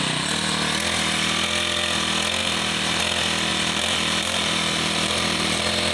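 Small four-stroke backpack brush cutter engine running, its pitch stepping up and down several times as the throttle on the handle is opened and eased. The note is smooth.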